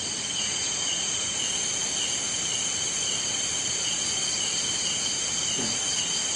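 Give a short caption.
Steady night-time chorus of crickets and other insects, with a repeating chirp.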